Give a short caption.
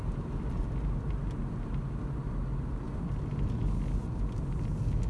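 Steady low rumble of tyre and road noise inside the cabin of a moving Toyota Auris Hybrid.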